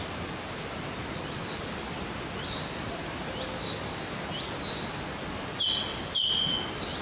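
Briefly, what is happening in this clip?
A bird giving short, high chirps at intervals over steady background noise.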